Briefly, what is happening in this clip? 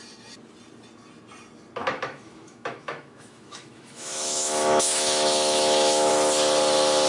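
Cloth and paper towel rubbing and scraping over a car amplifier's aluminium finned casing, in short uneven strokes.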